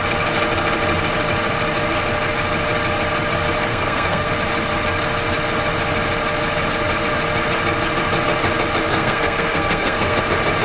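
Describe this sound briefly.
Monarch engine lathe running under power as a tool faces the side of a hardened, not yet tempered 4140 steel cable sheave: a steady mechanical whine with several fixed tones.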